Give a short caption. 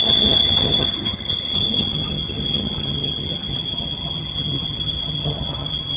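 Freight train rolling by, its wheels squealing against the rails in a high, steady tone that holds for most of the passage, over the low rumble of the cars.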